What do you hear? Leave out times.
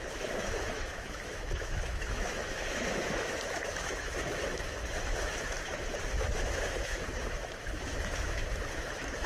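Wind rushing and buffeting the microphone in gusts, with cedar branches rustling as they are handled and stacked.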